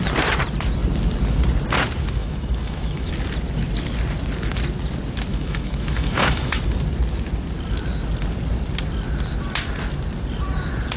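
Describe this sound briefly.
A fire burning papers, crackling with irregular sharp pops over a low rumble.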